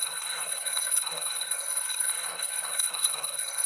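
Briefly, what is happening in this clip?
Small mechanical alarm clock's bells ringing, loud and continuous.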